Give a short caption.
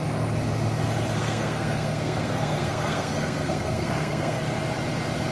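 Steady, even hum of an Airbus A320 airliner and its pushback tug heard from across the apron, with a constant low drone.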